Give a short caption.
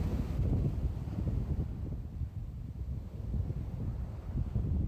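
Wind blowing on the microphone in gusts, over the wash of sea waves.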